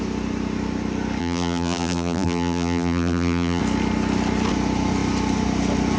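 An engine idling steadily, a low even hum, with one faint click about two and a half seconds in.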